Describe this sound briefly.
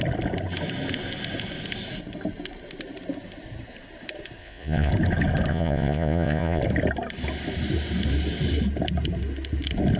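A scuba diver breathing through a regulator.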